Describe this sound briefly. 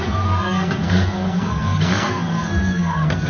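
Demolition derby engines, a beat-up minivan and pickup truck, revving hard as they shove against each other, the pitch rising and falling again and again.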